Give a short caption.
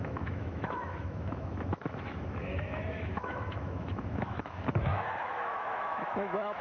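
A long tennis rally.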